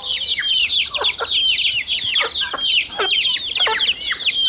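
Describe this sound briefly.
A brood of country chicken chicks peeping without a break, a dense stream of short, high chirps that each drop in pitch.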